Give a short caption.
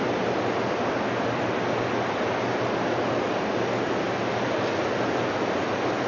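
Steady machinery noise, an even hiss with a faint low hum underneath, unchanging throughout.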